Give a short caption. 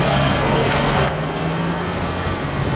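Road traffic with a vehicle engine running as a steady low hum.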